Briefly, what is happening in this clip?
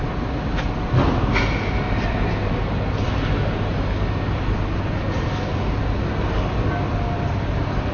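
Steady hangar background noise.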